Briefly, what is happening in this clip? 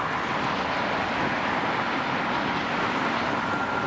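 Steady, dense road traffic noise.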